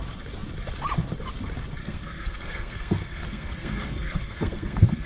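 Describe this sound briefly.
Open-air sound aboard a small boat drifting at sea: steady wind on the microphone and water against the hull, with a few light knocks.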